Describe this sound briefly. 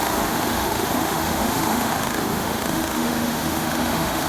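Air ambulance helicopter running on the pad with its rotor turning: a steady, even beat from the rotor under a high turbine whine.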